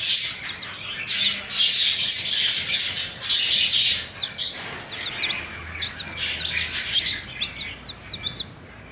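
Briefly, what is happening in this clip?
Newly hatched chicken chicks peeping.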